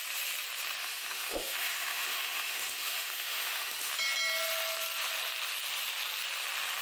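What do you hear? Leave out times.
Malabar spinach, pumpkin and potato cubes sizzling in hot oil in a metal kadai as they are stirred with a spatula.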